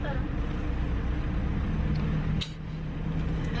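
Steady low rumble and hiss inside a car's cabin from the idling car, with a single sharp click a little past halfway through.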